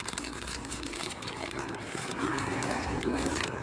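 Biting and crunching into a crispy Butterfinger bar, with the plastic wrapper crinkling: a run of small crackles and clicks. A steady low hum comes in about halfway through.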